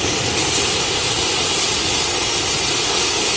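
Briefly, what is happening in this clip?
Five Bengal fuego coloured-flame fireworks burning together with a steady rushing hiss that grows slowly louder.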